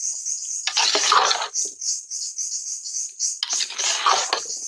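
Metal spatula stirring cut arum (taro) stems in a large aluminium pot, two swishing, scraping strokes, one about a second in and one near four seconds. Insects trill steadily in a high, pulsing chorus.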